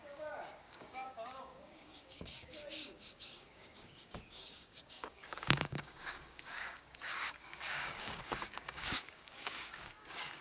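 Hand trigger spray bottle squirting a quick series of short sprays onto a van's door glass, after a single sharp knock about halfway through.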